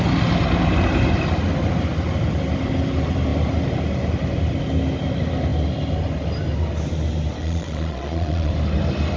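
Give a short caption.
Diesel engine of a John Deere tractor towing a loaded silage trailer past.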